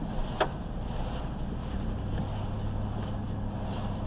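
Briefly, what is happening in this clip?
Engine hum and road noise inside a moving vehicle's cab, picked up by a dash camera.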